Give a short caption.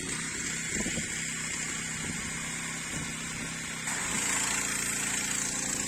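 A motor running steadily.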